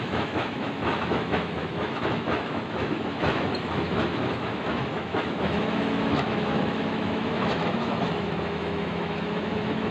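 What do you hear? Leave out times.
Komatsu PC200 hydraulic excavator moving on its steel crawler tracks: a continuous rapid clanking and rattling of the track links over the diesel engine.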